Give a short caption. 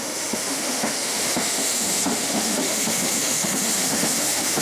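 Steam locomotive whistle, likely Bulleid Pacific 34092 City of Wells.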